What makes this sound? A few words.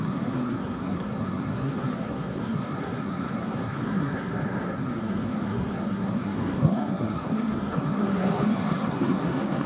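tractor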